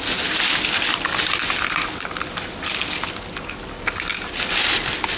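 Carrots and onions being handled and put on a kitchen scale: irregular rustling and crinkling with light knocks, coming in several bursts. A short high beep sounds about four seconds in.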